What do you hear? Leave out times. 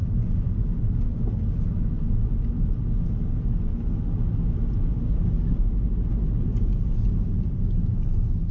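Car driving steadily, a constant low rumble of engine and road noise heard from inside the cabin.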